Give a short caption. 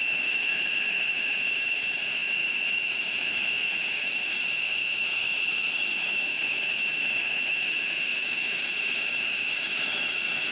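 F-15J Eagle's twin F100 turbofan engines running steadily on the ground after start-up: a loud, even, high-pitched whine over rushing noise.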